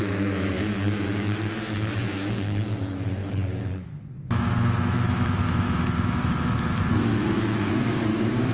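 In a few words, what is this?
motocross bike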